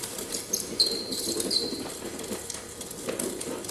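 Experimental electroacoustic performance sound: scattered crackles and clicks with a few short, high chirping tones, some gliding down, over a faint low hum.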